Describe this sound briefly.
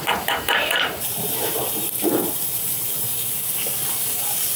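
A metal utensil stirs and scrapes in a sauté pan.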